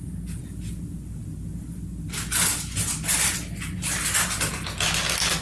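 Off-camera handling noise as a slime container is put away: a quiet stretch, then from about two seconds in a rapid, irregular run of clicks, taps and rustling scrapes.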